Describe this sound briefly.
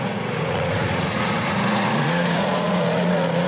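Demolition derby car engines revving hard, their pitch rising and falling again and again over a loud, continuous din.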